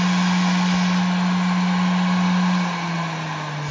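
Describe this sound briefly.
Electric juicer motor running while carrot chunks and orange wedges are pushed into it, crunching as they are shredded.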